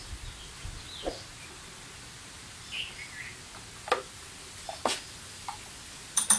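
Birds chirping faintly, with a few sharp clicks and knocks from hands working at a scooter's mirror, the loudest a close pair near the end.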